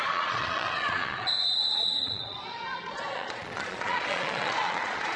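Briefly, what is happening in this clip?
Basketball game in a gym: voices and court noise.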